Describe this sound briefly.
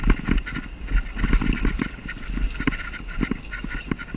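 Mountain bike riding over rough, rocky singletrack: irregular knocks and clatter as the tyres hit stones and the bike rattles, over a continuous low rumble of tyre noise.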